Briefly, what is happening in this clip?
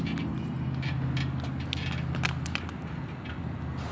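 Small bicycle ridden across a concrete floor: irregular sharp clicks and rattles over a steady low hum.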